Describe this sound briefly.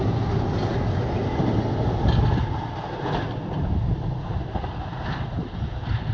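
Freight train of two Class 68 diesel locomotives and nuclear flask wagons, its last wagon rolling past on the rails with a loud rumble.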